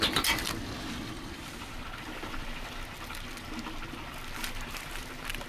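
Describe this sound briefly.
Close handling noises: scattered sharp clicks and taps.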